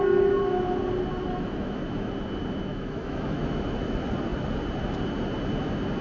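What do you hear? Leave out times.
E6 Komachi Shinkansen train creeping slowly along the platform to couple with a waiting E5 Hayabusa, a steady running noise under the station roof.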